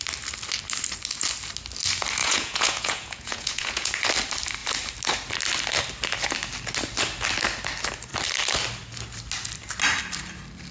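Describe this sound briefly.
Hands squeezing and stretching clear slime packed with foam beads.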